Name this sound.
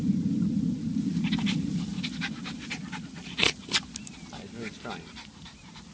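dog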